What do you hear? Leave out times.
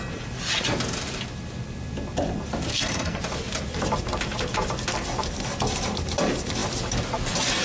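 Screwdriver driving a mounting screw into a hard drive through the steel drive cage of a computer case.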